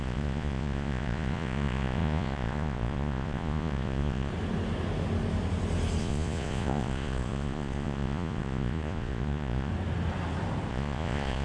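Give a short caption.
A road vehicle's engine running with traffic and road noise.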